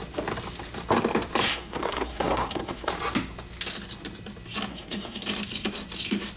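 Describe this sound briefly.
Irregular clicks, knocks and rustling as gloved hands refit the air intake tube onto the throttle body and seat the intake parts during reassembly.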